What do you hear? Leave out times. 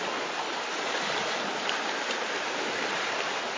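Gentle sea waves washing in a steady, even hiss.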